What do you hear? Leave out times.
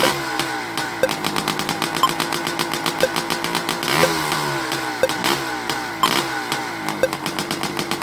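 Motorcycle engines revving and running.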